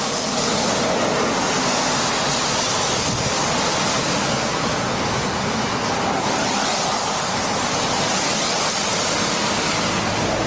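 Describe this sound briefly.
Heavy lorries passing on a rain-soaked road: a steady hiss of tyres and spray on wet tarmac, with engine noise underneath.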